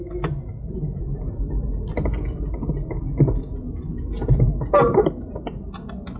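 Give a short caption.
Irregular light clicks and ticks from a bicycle being moved slowly.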